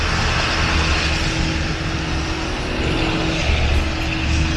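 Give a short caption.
Street traffic.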